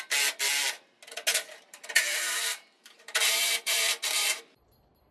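Cordless impact driver run in about six short trigger pulls, backing out the bolts that hold a truck's front fender; it stops about four and a half seconds in.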